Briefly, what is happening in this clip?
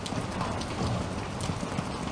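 Steady rain falling on a yard.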